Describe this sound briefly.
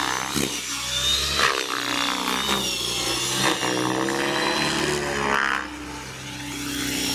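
Align T-Rex 600E electric RC helicopter flying aerobatics.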